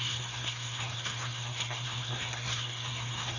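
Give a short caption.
Dried salted fish (tuyo) frying in oil in a wok, giving a steady sizzle with frequent small pops and crackles.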